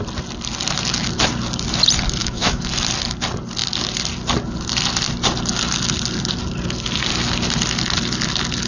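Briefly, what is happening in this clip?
Floam slime, slime packed with small foam beads, being squeezed, stretched and pressed by hand, giving a dense, irregular crunchy crackling with frequent sharper crackles.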